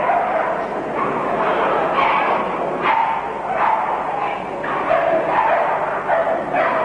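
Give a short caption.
Staffordshire Bull Terriers barking over and over, several at once, so the barks overlap without a break.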